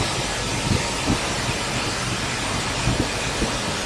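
Steady background hiss from the recording microphone, with a few soft, short low thumps scattered through it.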